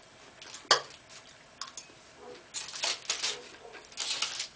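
Eating sounds: a sharp click of a utensil on a plate about a second in, two lighter clicks, then short bouts of rustling and chewing noise.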